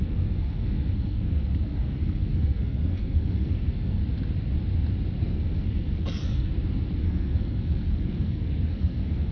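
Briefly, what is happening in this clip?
Steady low rumble of engine and airflow noise inside the cabin of a Boeing 787 climbing after takeoff.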